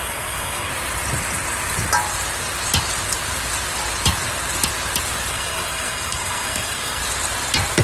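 French fries deep-frying in an electric countertop deep fryer, the oil bubbling with a steady hiss. A few sharp taps and knocks cut through it, the loudest two close together near the end.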